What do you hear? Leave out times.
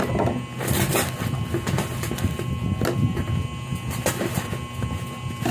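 Plastic packaging and bubble wrap crinkling and crackling as a parcel is unwrapped by hand.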